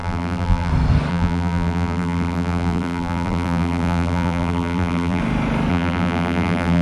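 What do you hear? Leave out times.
City street traffic.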